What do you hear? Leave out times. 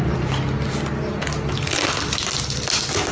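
Crinkling and rustling of a kraft-paper package and a stack of thin black plastic plant pots being handled and pulled apart, with irregular sharp plastic clicks and knocks.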